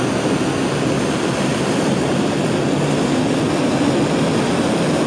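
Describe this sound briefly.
Steady roar of a 7-ton-class liquid-propellant rocket engine for the third stage of Korea's launch vehicle, firing continuously during a long-duration static test.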